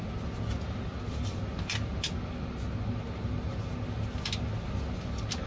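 A few faint clicks and rustles as a lettuce seedling plug is popped out of its tray, two of the clicks close together about one and a half seconds in, over a steady low hum.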